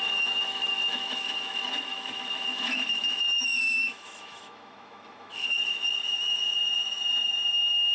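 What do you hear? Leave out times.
Metal lathe roughing out a bore, the boring tool cutting with a steady high-pitched squeal over the running lathe.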